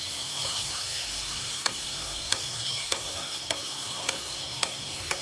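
Seven sharp mechanical clicks, evenly spaced about every 0.6 seconds, starting about two seconds in, over a steady hiss.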